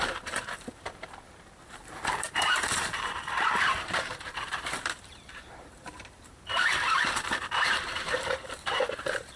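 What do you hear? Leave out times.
Axial Yeti RC truck driven in short stop-start throttle bursts.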